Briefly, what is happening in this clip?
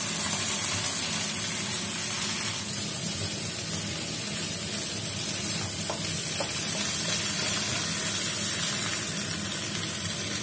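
Vegetables sizzling steadily as they are stir-fried in a non-stick wok, stirred and tossed with a wooden spatula. A few faint ticks of the spatula against the pan can be heard.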